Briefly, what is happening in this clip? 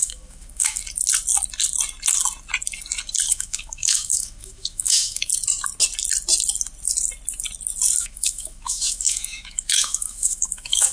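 Close-miked chewing and biting of a fried chicken lollipop, with many irregular crisp crunches and wet mouth clicks.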